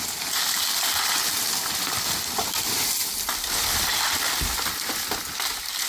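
Dry reeds and packed earth of an old roof being broken up with shovels: rustling, crackling and scraping, with louder rustles about half a second in and again about three and a half seconds in, and a few sharp knocks.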